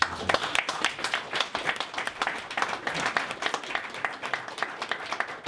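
A room of people applauding: many hands clapping, starting about a third of half a second in and going on steadily.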